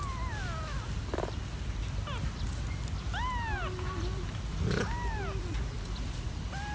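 A kitten meowing again and again: about six short, high calls, each rising and falling in pitch. A couple of brief knocks come in between, over a low steady background rumble.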